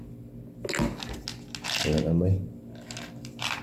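A sharp click about a second in from handling an opened plastic tablet bottle, followed later by a brief rustle near the end.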